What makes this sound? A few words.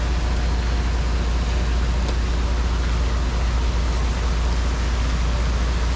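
machinery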